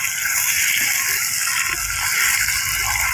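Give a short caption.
Chicken pieces sizzling in hot oil with onions in a clay pot, with scattered pops and crackles.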